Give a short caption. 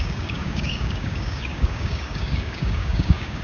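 Steady rain falling and dripping from the edge of a thatched roof.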